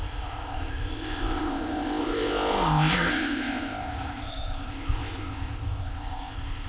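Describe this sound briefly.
Motor and propeller of a radio-controlled paramotor in flight, a buzzing whine whose pitch dips and rises again and again with the throttle.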